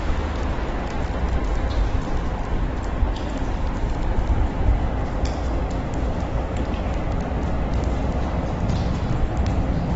Poznan, Piatkowo district, Szymanowskiego tram stop, night trams
night trams ariving and departing, water drops dripping from the overpass above